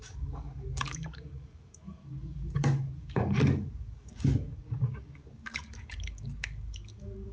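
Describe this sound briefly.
A hand squeezing and kneading a lump of flour dough in a bowl of water, making irregular splashes and squelches as the starch is washed out to leave the gluten.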